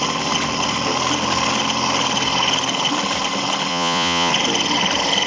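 Corded handheld electric mixer running steadily in a glass bowl, whipping egg whites that are not yet fully stiff, with a steady motor whine.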